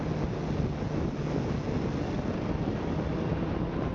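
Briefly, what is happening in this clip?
Wind rushing over the microphone of a moving motorcycle. Beneath it is a faint engine hum that steps up and down in pitch as the speed changes.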